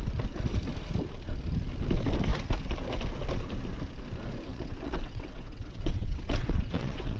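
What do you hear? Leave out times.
Specialized Stumpjumper mountain bike rattling down a rocky dirt trail, with constant short clicks and knocks as the tyres and frame go over loose stones. Wind buffets the action-camera microphone as a steady low rumble.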